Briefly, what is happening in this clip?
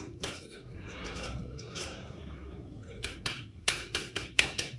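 Paint being worked onto a canvas by hand: quiet scuffing.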